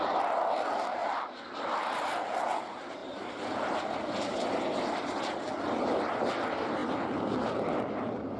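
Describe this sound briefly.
Jet noise of a Eurofighter Typhoon in flight, from its two EJ200 turbofan engines.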